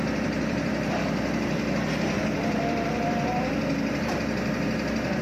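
Diesel engine of a Sumitomo tracked asphalt paver running steadily as the machine crawls down a lowboy trailer's ramp.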